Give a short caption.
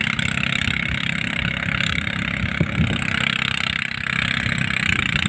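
A power tiller's engine running steadily while it drives a rice threshing machine.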